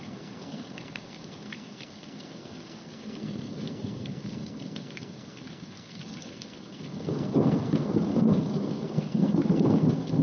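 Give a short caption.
Thunder over steady rain.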